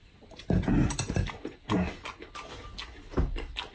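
Close-miked eating sounds at a table: chewing and mouth sounds, with light clicks of chopsticks and a spoon against bowls and a glass. Several louder, deeper mouth sounds come about a second in and again near the end.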